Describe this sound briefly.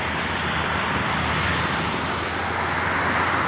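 Diesel locomotive of a narrow-gauge train running in the distance, its low engine hum growing steadily louder as the train approaches.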